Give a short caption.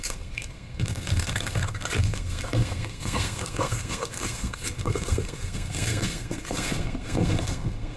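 Cardboard shipping case being turned over and opened by hand: cardboard scraping and rubbing, tearing and flaps being pulled apart, with irregular sharp knocks.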